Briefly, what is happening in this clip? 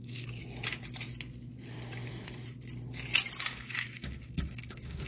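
Keys jingling and clinking irregularly in a hand as it moves, with a few louder clinks, over a steady low hum.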